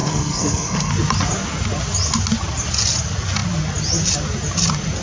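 Short high chirping animal calls repeating every half second or so over a steady high whine, with a few sharp clicks about a second and two seconds in.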